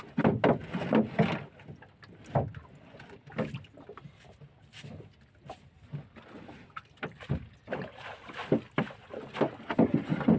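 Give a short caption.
Collapsible net crab traps being hauled aboard and folded in a small boat: irregular clusters of knocks and clatter from the trap frames against the hull, with the rustle of wet netting.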